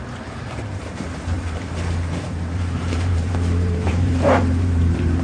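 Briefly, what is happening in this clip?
Boxer puppies crowding to nurse.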